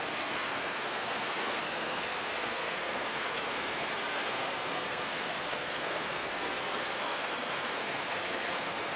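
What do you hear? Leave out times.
Steady, even rush of flowing water from a river and waterfall.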